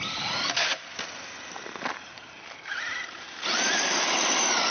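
Traxxas Stampede RC monster truck's brushless electric motor whining high under throttle, with its tyres on loose gravel, in two loud stretches: about the first second and again over the last second and a half, quieter in between.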